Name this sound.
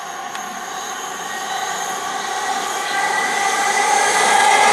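electric train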